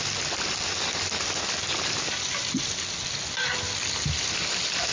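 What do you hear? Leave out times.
Battered sugar apple balls deep-frying in hot oil in a metal wok: a steady high sizzle. A few short clinks of a metal ladle against the pan are scattered through it.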